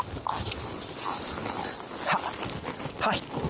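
A dog barks twice in the second half. Small clicks and knocks come near the start.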